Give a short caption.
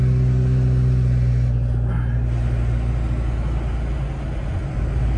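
Car driving, heard from inside the cabin: a steady engine hum over tyre and road noise.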